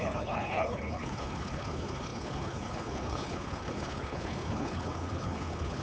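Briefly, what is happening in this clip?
A vehicle engine idles steadily.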